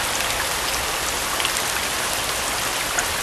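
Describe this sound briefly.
Rain soundscape: steady falling rain, an even hiss dotted with scattered drop ticks.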